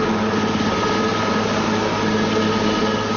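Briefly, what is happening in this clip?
Aerospatiale AS332L1 Super Puma helicopter hovering low, its twin turboshaft engines and rotors running steadily: an even drone with a constant whine on top.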